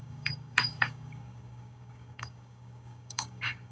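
Glassware clinking: a thin glass stick or pipette knocks against a small glass Erlenmeyer flask in about six light, sharp clinks. The loudest two come close together about a second in, with a few more near the end.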